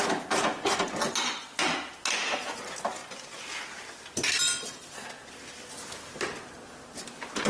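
Quick metallic clicks and knocks of a window-regulator bolt being worked out of a steel car door, with a louder knock and a short metallic ring about four and a half seconds in, then a few scattered clicks.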